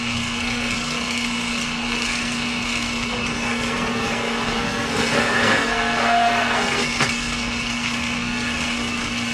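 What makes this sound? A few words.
machine hum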